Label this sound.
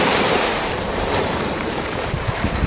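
sea waves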